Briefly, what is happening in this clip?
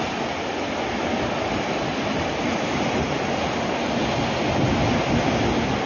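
Calm sea: small waves washing steadily against the rocks below, a soft rushing that swells and eases.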